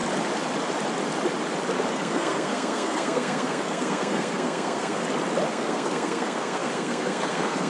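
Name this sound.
river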